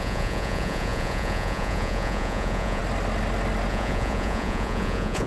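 Ford 6.7-litre Power Stroke turbo-diesel V8 idling steadily with the hood open, running smoothly. The sound cuts off suddenly near the end.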